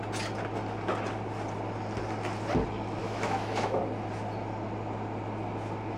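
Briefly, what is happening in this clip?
Handling noises from unpacking a tripod.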